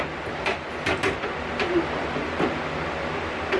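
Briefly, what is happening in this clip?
Bottles and containers being set into a refrigerator's plastic door bins and shelves: sharp knocks and clatters in three quick runs, over a steady hum.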